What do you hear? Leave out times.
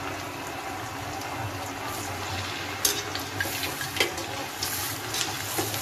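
Gulab jamun dough balls deep-frying in hot oil in a karahi.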